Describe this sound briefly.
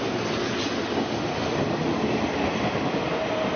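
JR West 201 series electric train pulling out, its motors giving a rising whine as it accelerates, with wheels clacking over rail joints.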